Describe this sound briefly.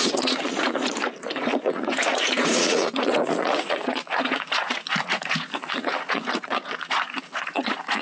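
Close-miked eating of spicy malatang hot pot: wet chewing and smacking, with several longer, louder slurps of noodles and broth and the clink and scrape of chopsticks and a wooden spoon.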